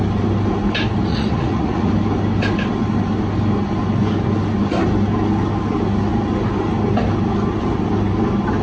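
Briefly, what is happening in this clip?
Potter's wheel running with a steady hum while a large clay water-cooler pot is shaped on it, with a few sharp clicks now and then.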